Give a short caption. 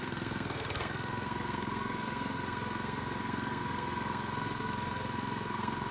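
Small gas engine of a Split Fire 2265 hydraulic log splitter running steadily, its note shifting a few times. Several short sharp cracks and knocks of hickory being split and set down.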